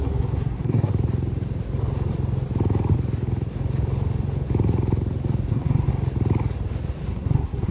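Domestic cat purring steadily and quietly while being stroked under the chin, the purr swelling and easing in waves about once a second.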